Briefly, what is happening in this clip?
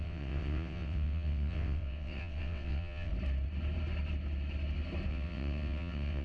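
Sand rail dune buggy engine running under load, its revs rising and falling repeatedly as it drives over the dunes, with wind rushing over the onboard microphone.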